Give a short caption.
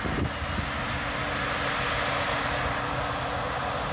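Claas Trion 650 combine harvester running steadily while harvesting, its engine and threshing machinery giving a constant hum, with a tractor and grain trailer working alongside.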